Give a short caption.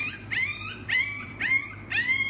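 Husky puppy yipping in short, high-pitched calls that each rise and fall.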